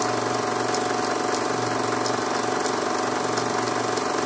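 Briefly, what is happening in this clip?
A 16 mm film projector running steadily, giving a constant machine hum with a faint ticking from its mechanism.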